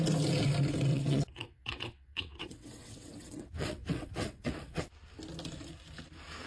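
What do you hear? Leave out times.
A wet pink smiley-face scrub sponge being squeezed and rubbed in soapy lather over a stainless steel sink.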